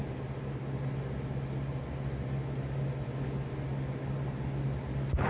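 Electric fan running: a steady low hum with a light rushing hiss. Two or three sharp knocks near the end.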